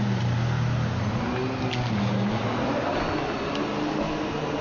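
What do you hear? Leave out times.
Vacuum cleaner running steadily, its motor hum wavering in pitch.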